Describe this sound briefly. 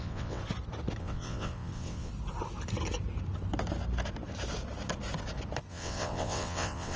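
Scraping, rustling and sharp clicks of a card being pushed through a front door's letterbox flap, handled close to the microphone, over a low steady rumble. The clicks come irregularly.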